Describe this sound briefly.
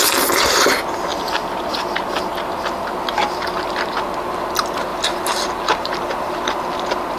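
Ramyun noodles slurped in several short, loud bursts, with chewing and soft crunching between them.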